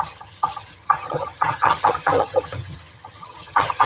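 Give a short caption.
Stylus tapping and scraping on a tablet screen while handwriting numbers, a quick irregular run of quiet clicks and short scratches.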